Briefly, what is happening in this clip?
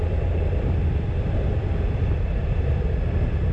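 Motorcycle running at a steady cruising speed on the highway: a constant low engine drone under heavy wind rushing over the bike-mounted microphone.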